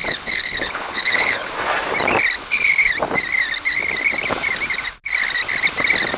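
Rain falling with a steady hiss, and over it a small creature's short wavering chirps, repeated many times.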